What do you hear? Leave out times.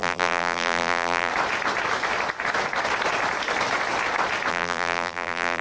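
Audience applause.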